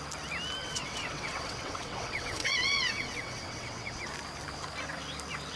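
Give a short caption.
Giant river otters calling while feeding.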